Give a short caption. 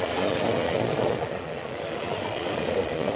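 GO Transit bilevel passenger coaches rolling past on the rails, their wheels clattering in a repeating rhythm.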